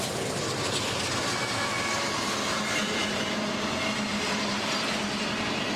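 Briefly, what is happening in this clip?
BNSF freight train passing close.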